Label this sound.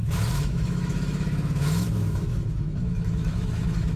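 truck engine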